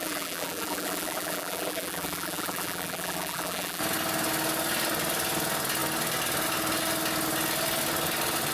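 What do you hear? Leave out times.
Hightex MLK600 automatic programmable bar-tacking machine sewing heavy webbing for ratchet straps, running steadily at speed as it stitches a box pattern.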